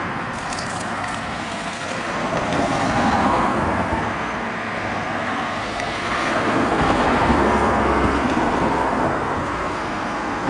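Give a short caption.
Road traffic.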